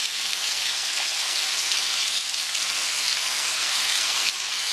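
Curry-seasoned duck meat frying in hot oil in a metal pot: a steady, dense sizzle.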